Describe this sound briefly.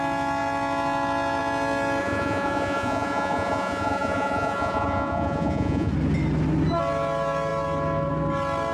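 Diesel locomotive approaching with its engine running steadily.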